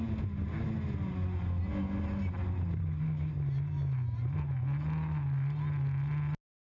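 Renault Clio A7 rally car's engine heard from inside the cabin, running hard under load. Its pitch drops about three seconds in and then wavers up and down. The sound cuts off suddenly near the end.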